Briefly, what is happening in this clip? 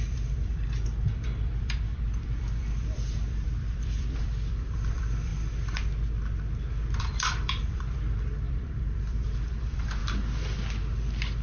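A steady low rumble, with a few faint clicks and taps scattered through.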